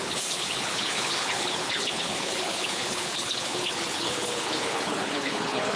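Blocks of tofu deep-frying in a wok of hot oil: a steady sizzle.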